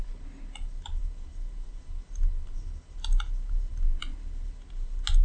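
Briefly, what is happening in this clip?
Stylus tapping and ticking on a tablet screen during handwriting.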